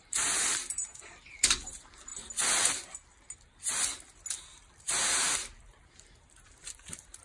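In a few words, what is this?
dog scratching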